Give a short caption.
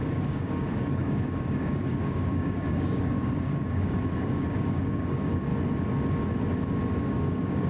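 Cabin noise of an Airbus A350-900 taxiing, its Rolls-Royce Trent XWB engines at taxi power: a steady low rumble with a thin steady whine over it.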